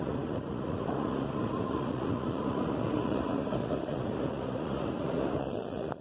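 Autorack cars of a passing freight train rolling by, a steady rushing noise of wheels on rail that dips briefly near the end.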